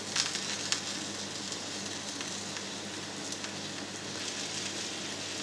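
Sesame-crusted Camembert frying in a little hot oil in a pan: a steady sizzle with scattered small crackles.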